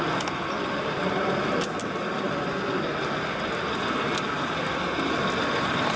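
HO scale model train with two diesel locomotives, an SD70M and an ES44DC, running on the layout track: a steady mechanical rumble with scattered light clicks over the background noise of a large hall.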